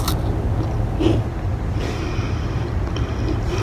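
A bite into a chocolate mint biscuit: a short crunch at the very start, then faint chewing.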